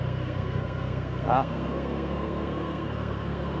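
Car engine and road noise heard from inside the cabin while driving slowly: a steady low hum.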